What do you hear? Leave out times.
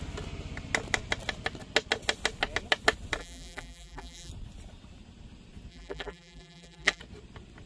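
Kitchen knife chopping a red onion on a wooden board.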